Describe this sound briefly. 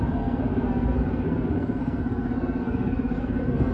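A steady machine hum with a fast, even pulse.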